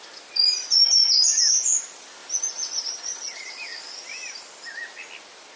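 Wild songbird singing: a loud phrase of high notes stepping upward about half a second in, followed by softer, high twittering and a few lower chirps.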